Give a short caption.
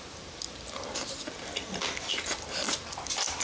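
Close-up eating sounds of a person chewing spicy ramen noodles.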